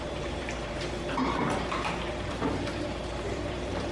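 Metal spoon stirring potato salad in a plastic bowl, knocking against the bowl a few times about one and a half seconds in, over a steady background hiss.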